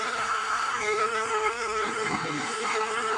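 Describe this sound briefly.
Shop-vac motor running with suction through its hose, a steady whine that wavers slightly in pitch now and then.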